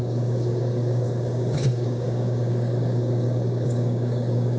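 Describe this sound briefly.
Microwave oven running with a steady hum while popcorn kernels in a silicone microwave popper begin to pop: a handful of scattered, sparse pops.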